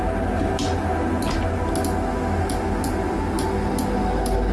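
Computer mouse and keyboard clicks, short dry clicks about twice a second with one louder click about a second in, over a steady low electrical hum.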